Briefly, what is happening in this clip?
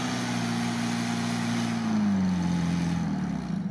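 Canvas-topped UAZ's engine revving hard under full throttle as its wheels spin and spray dirt on a steep slope.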